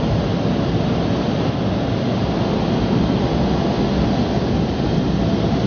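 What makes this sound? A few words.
car wash dryer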